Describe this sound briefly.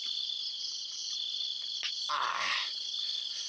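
A steady, high chorus of night insects, pulsing slightly.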